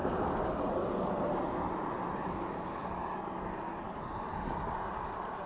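Steady rushing rumble of wind and passing road traffic on a bridge.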